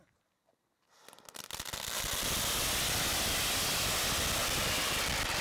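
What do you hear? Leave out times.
A pile of dragon egg crackling balls going off.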